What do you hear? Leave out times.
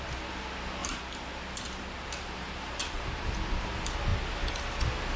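Irregular small metallic clicks and taps as a metal throttle tube is handled and slid onto a chrome handlebar against the throttle housing, over a steady low background hum.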